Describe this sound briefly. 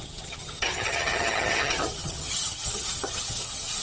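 Ginger-garlic paste dropped into hot oil with onions and green chillies in a non-stick kadai.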